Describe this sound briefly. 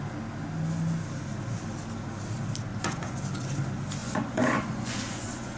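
Crocheted cotton shawl being handled and spread out on a wooden table: soft rustling with a few light knocks.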